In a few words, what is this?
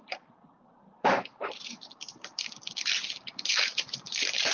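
card pack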